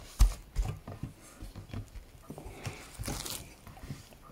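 Red slime packed with small foam beads being poked and stretched by hand, giving faint, scattered crackles as the beads are squeezed.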